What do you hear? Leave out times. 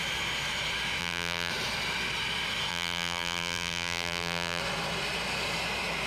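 Grit-blasting nozzle running continuously: a loud, steady rush of compressed air and abrasive grit hitting the crane's steel, stripping rust and paint.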